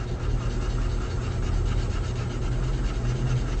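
Blue colored pencil shading lightly across paper, a faint steady scratching as the pressure eases off, over a low steady hum.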